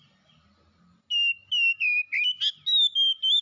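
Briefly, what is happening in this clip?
Oriental magpie-robin singing: four loud bursts of rich, rapidly varied whistled phrases, with softer twittering between the bursts.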